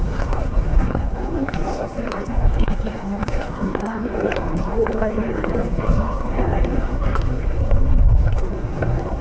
Šiaulių rajonas, Lithuania - hill of crosses-Šiauliai
hill of crosses-Šiauliai
7 August